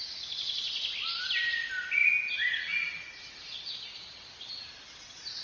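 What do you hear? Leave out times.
A songbird singing.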